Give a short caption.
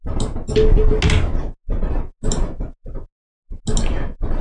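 Computer mouse and keyboard clicks: a string of short, sharp clicks with gaps between them.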